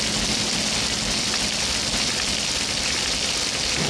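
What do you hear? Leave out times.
Steady rushing noise like heavy rain.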